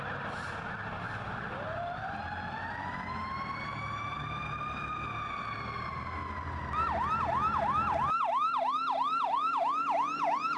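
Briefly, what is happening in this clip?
Fire truck sirens over diesel engine and traffic noise.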